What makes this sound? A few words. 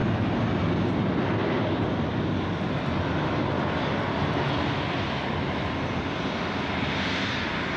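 jet engine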